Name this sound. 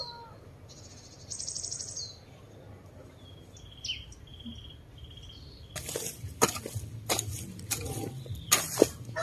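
hoe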